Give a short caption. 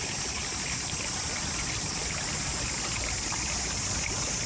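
Outdoor ambience.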